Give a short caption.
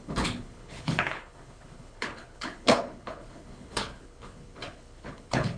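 Irregular clicks and knocks from a screwdriver and a front-load washer's lower front panel as the two screws under the panel are undone and the panel is handled, about ten sharp knocks in all.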